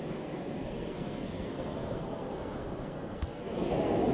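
Surf breaking on a sandy beach, with wind buffeting the microphone. A single click about three and a half seconds in, and the surf grows louder near the end.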